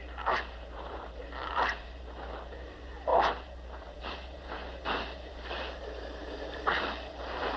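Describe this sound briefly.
A fighter pilot's strained breathing and grunts under G, heard through the oxygen-mask microphone during aerial combat maneuvering.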